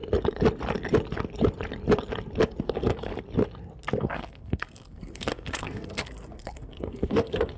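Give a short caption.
Close-miked eating: wet squishing, slurping and chewing of enoki mushrooms coated in thick black bean sauce, with many quick wet mouth smacks and clicks.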